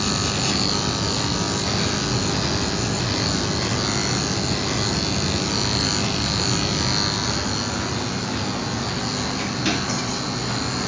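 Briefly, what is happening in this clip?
Electric dog-grooming clippers running with a steady high-pitched hum, the blade shearing through a dog's long coat; two brief clicks in the latter half.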